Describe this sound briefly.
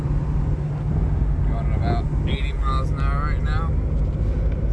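Steady low drone of a 1996 Ford Thunderbird LX cruising at about 75 mph, heard inside the cabin: road, tyre and engine noise together.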